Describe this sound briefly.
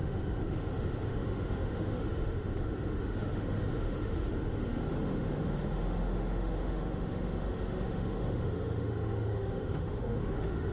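Twin-cylinder adventure motorcycle engine running while being ridden.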